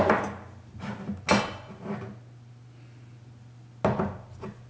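Metal coffee tins and a canister lid being handled and set down on a table: a handful of short knocks and scrapes, the loudest right at the start and another about four seconds in.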